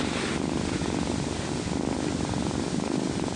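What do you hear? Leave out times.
Domestic cat purring steadily at close range as it is petted, a fast even rumble. Late on there is some light rustling and one sharp click.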